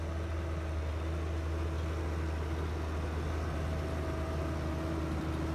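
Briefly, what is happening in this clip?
Massey Ferguson 6480 Dyna-6 tractor's diesel engine running steadily under load while it pulls a laser land leveler.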